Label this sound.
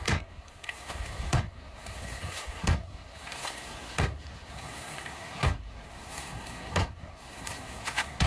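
sledgehammer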